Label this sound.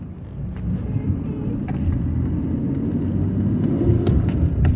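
car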